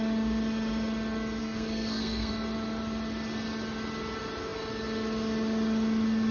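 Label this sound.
hydraulic baler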